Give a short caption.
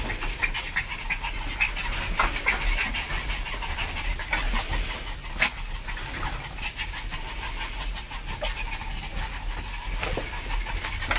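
Chihuahua puppies panting and scrabbling, their claws ticking on a hard floor.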